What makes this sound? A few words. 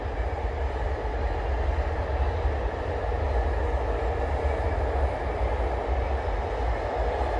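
freight train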